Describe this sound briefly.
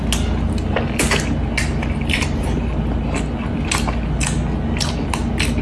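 Close-up eating sounds of a person biting and chewing soft, sticky pork hock braised in Coke, with rice, eaten by hand: wet chewing with many short sharp mouth smacks.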